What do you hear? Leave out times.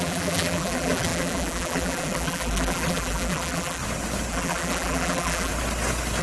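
Black Cat Xplode Energy firework fountain burning.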